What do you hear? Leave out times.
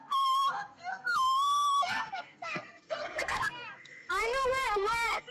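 Girls' voices squealing and shrieking.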